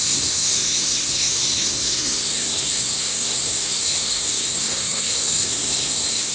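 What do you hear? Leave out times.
Chorus of insects buzzing steadily at a high pitch, its tone shifting abruptly a few times.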